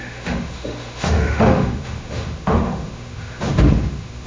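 Several irregular thumps and knocks: the footsteps of performers moving about on a stage floor.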